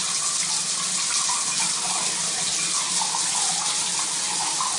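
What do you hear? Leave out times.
Water running steadily from a bathroom sink tap, a constant hiss of the stream with no break.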